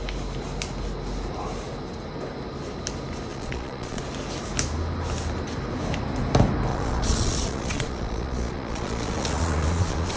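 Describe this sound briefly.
A sheet of paper being folded by hand: rustling and fingers rubbing along creases, with scattered small taps and crinkles.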